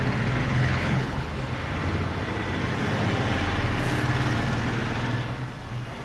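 Steady low rumble of distant road traffic, swelling slightly about a second in and again from about three to five seconds.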